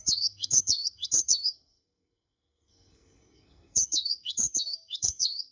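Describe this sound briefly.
Cinereous tit (gelatik batu) singing.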